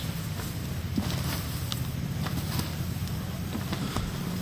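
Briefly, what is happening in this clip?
Hands mixing dry rice husks and black soil in a plastic tub.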